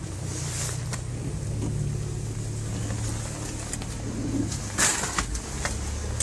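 Diesel engine of a JCB JS130 LC tracked excavator running at a steady low idle, heard from inside the cab. A few clicks and rustles of handling come over it, the loudest about five seconds in.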